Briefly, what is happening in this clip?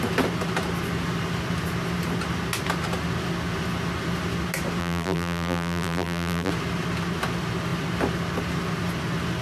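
A steady machine hum.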